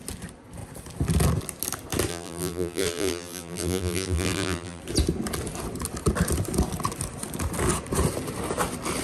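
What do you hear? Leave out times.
Cardboard shipping box being handled and torn open by hand: irregular scraping, knocks and tearing of cardboard.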